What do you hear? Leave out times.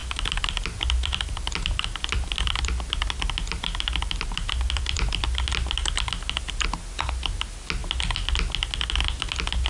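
Steady typing on a KBD67 Lite R2 65% mechanical keyboard fitted with lubed and filmed C3 Equalz Tangerine V2 linear switches, Durock V2 stabilisers, DCS Sleeper keycaps, case foam and a silicone gasket, giving a dense run of keystrokes.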